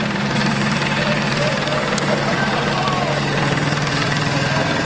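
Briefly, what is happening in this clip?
Helicopter circling overhead.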